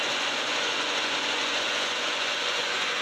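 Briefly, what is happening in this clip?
Four-servo paper straw individual packing machine running steadily, a loud continuous machine din with several steady tones.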